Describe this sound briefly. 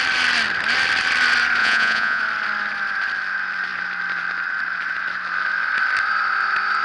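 Sports motorcycle engine heard from on board at racing speed, its revs rising and falling over and over as the rider accelerates and brakes around the circuit.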